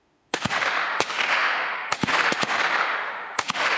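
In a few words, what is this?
rifle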